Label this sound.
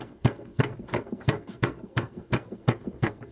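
mortar and pestle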